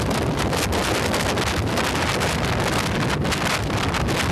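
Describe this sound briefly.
A steady rush of wind buffeting the microphone on a moving motorcycle, mixed with its engine and road noise at cruising speed.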